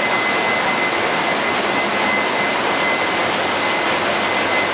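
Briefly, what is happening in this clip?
Loud, steady machinery noise in a tanker's engine room.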